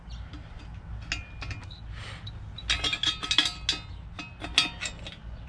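Light metallic clinks and taps as an exhaust pipe and its fittings are handled and set into place on a mini bike's exhaust port. They come in irregular clusters of sharp, briefly ringing clinks, busiest about three to four seconds in.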